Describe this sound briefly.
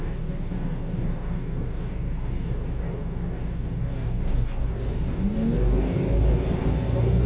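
Solaris Urbino 12 IV Mild Hybrid bus on the move, heard inside the passenger cabin: a steady low drivetrain hum.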